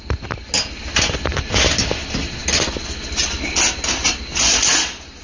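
Wire-mesh live animal trap rattling and clinking as it is handled and carried: irregular metallic clicks and knocks, with a louder cluster near the end.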